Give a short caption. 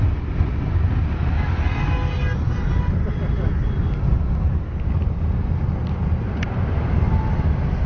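Steady low rumble of a car, engine and road noise heard from inside the cabin.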